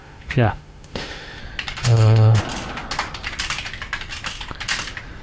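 Typing on a computer keyboard: an irregular run of quick key clicks, coming thick and fast through the second half.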